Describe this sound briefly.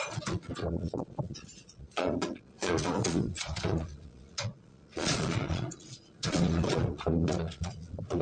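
Scrap, including a bicycle, being shoved and shifted around inside the metal load bay of a van: irregular bursts of clattering and knocking, with short pauses between them.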